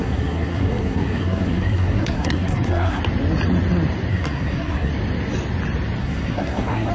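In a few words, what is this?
traffic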